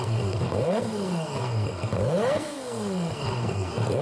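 Norton twin-rotor Wankel rotary motorcycle engine blipped on the throttle about three times, each rev rising sharply in pitch and falling back toward idle.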